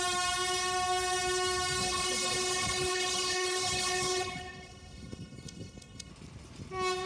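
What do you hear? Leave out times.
Electric locomotive's horn blowing as the train pulls out of the station.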